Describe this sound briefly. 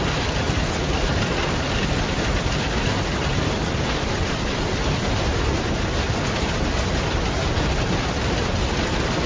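Steady rain falling: an even hiss with occasional sharper drop ticks.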